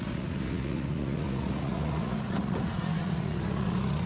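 Racing go-karts' small clone engines running around a dirt oval. The engine noise swells to its loudest as two karts pass close about three and a half seconds in.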